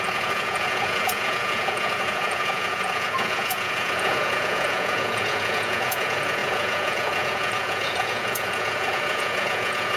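Union BFT125/5 horizontal boring machine running under power, its facing head rotating while the facing slide feeds outward: a steady mechanical gear-drive drone with a faint sharp tick about every two and a half seconds.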